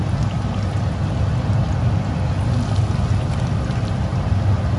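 Batter fritters deep-frying in a pan of hot oil: steady sizzling with small crackles and pops, over a low steady hum.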